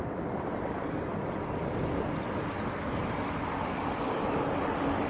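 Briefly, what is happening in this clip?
Airbus A380's four jet engines on final approach: a steady rushing noise that grows slowly louder and brighter as the airliner nears, with a faint steady whine.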